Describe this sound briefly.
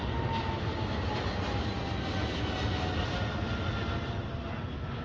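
Boeing 777's twin jet engines at takeoff power as the airliner climbs out overhead.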